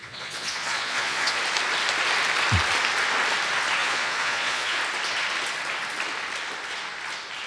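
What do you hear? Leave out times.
Audience applauding in a large hall.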